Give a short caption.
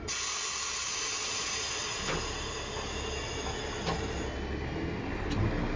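Streetcar pulling away.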